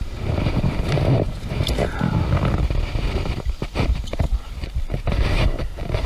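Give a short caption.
Gear knocking and scraping against a small boat's hull, in irregular clusters of sharp knocks over a low rumble.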